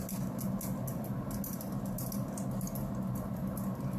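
Makeup brush bristles buffing cream stick foundation into the skin: soft, quick scratchy strokes, several a second, over a low steady hum.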